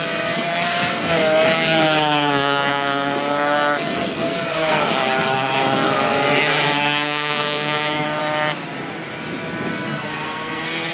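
Several Suzuki AX100 two-stroke single-cylinder race motorcycles passing at racing speed, their engines revving up in rising pitch and dropping back at gear changes, about three and a half and eight and a half seconds in, with more than one bike audible at once.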